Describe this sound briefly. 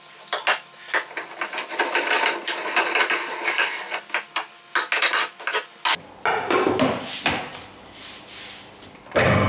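Homemade wood lathe's electric motor running steadily while a file is held against the spinning wheel to true it to an even diameter.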